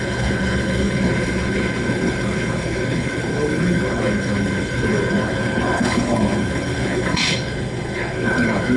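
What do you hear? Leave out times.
Electric pottery wheel running with a steady whine while wet clay is pressed and centered by hand on the spinning wheel head, with soft wet rubbing.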